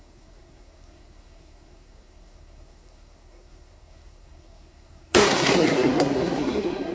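A single AK-47 rifle shot about five seconds in, its report trailing off in a long echo over about two seconds. A short sharp crack follows near the end.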